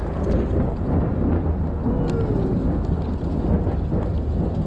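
Loud, low rumble of thunder from a nearby lightning strike, with rain falling.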